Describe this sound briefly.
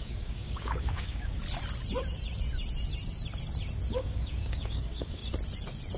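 Steady high-pitched drone of insects, with faint scattered bird chirps over a low rumble of wind.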